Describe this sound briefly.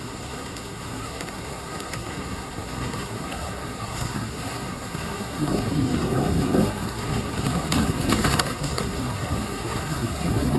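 Low rumbling wind noise on a handlebar-mounted action camera's microphone as a bicycle rides through city traffic, mixed with the sound of surrounding vehicles on wet streets. It swells louder several times.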